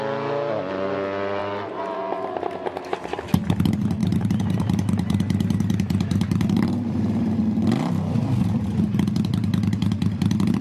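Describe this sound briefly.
Racing motorcycles accelerating hard through the gears, the engine pitch climbing and dropping back at each shift.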